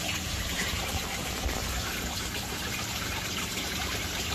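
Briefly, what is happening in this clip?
Steady trickle of running water in an aquaponics flood-and-drain grow bed's U-siphon setup.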